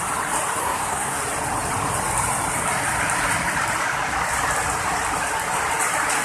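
Heavy rain pouring steadily, an even hiss with no letup.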